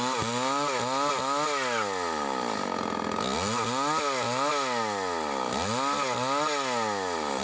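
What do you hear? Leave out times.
Stihl 038 two-stroke chainsaw ripping a log lengthwise into planks, its engine revving up and down over and over as the bar works through the wood.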